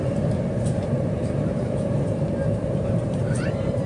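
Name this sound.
high-speed train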